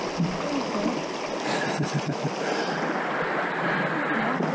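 A creek running steadily over rocks, an even rush of water, with a few short knocks about two seconds in.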